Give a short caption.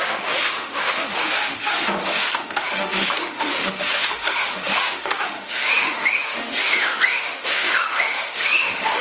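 Hand block plane shaving a cedar-strip kayak hull in quick, repeated strokes, knocking down the high ridges between the strips to fair the hull.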